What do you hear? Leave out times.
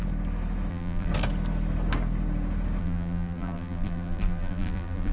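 Mahindra 1626 compact tractor's diesel engine running steadily while it powers the 1626B backhoe, with occasional sharp knocks.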